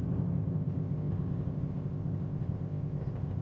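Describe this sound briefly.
Diesel train engine running steadily under way, a low even drone with a fast pulsing beat.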